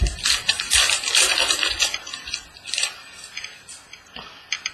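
Football trading cards being handled: flicked through and set down on a table, a quick run of clicks and rustles in the first two seconds, then a few sparser taps.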